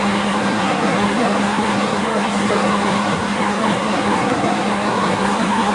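Steady drone of running machinery, a constant low hum that does not change, with no tool strikes standing out.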